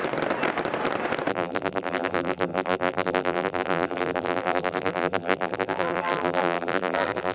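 Fireworks going off continuously: a dense, rapid crackling with pops.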